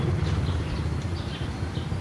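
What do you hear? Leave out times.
An engine running nearby with a fast, even pulse.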